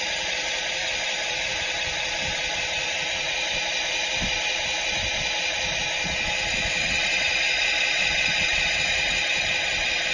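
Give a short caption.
Sound module of an RC model river boat playing a simulated engine running through its small speaker.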